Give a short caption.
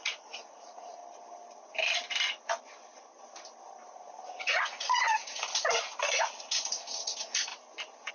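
Battery acid glugging out of a handheld plastic bottle into a lead-acid car battery's cells during refilling, with the bottle's plastic crackling.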